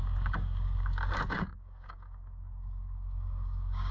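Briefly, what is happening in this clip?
2001 Polaris RMK 700 snowmobile's two-stroke twin engine idling at a steady pitch.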